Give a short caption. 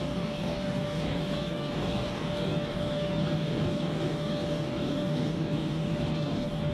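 Snack pellet production line machinery running steadily: a constant mechanical drone with a steady mid-pitched hum throughout.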